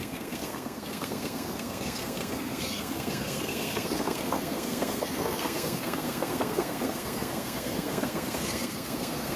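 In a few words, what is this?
ferry wake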